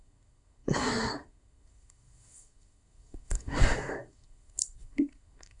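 A man sighing twice close to the microphone, long breathy exhales about a second in and again at about three and a half seconds, the second louder. A short click comes near the end.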